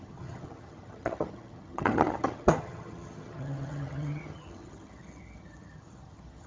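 Clicks and rattles of things being handled in a Honda CBR600 F4i's under-seat compartment, a cluster about one and a half to two and a half seconds in that ends in one sharp click. After it a faint low hum rises slowly in pitch for a second or two.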